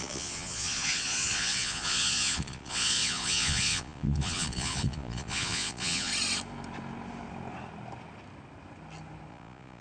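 Fishing reel working against a hooked fish: a dense whirring that runs for about seven seconds with several short breaks, then stops. A few sharp knocks sound about halfway through.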